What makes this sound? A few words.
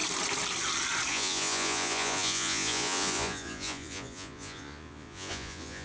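kitchen tap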